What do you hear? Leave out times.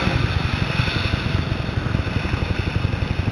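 Jet ski engines running on open sea water, with wind on the microphone.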